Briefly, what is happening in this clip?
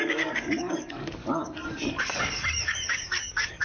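A dog yelping and squealing.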